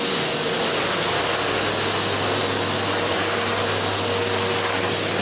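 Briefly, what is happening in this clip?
Numatic Henry cylinder vacuum cleaner running steadily while vacuuming a bare concrete floor: a rush of air over a steady motor hum, with a couple of brief surges.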